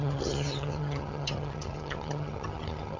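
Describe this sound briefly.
Eating fish cake soup: brief slurps of broth and chewing, with scattered light clicks of utensils, over a steady hum.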